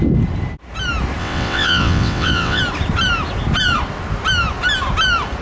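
Wind buffeting the microphone, cut off about half a second in, then geese calling overhead: a rapid, overlapping series of short honks, about two a second.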